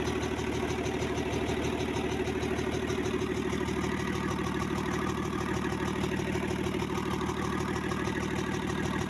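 Used diesel engine, out of its vehicle and sitting loose on the floor, running at a steady idle.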